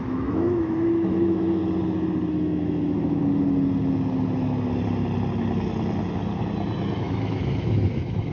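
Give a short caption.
Highway traffic passing close by.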